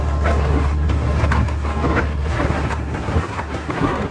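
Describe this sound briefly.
Wind buffeting the camera's microphone: a low rumble under gusty crackling.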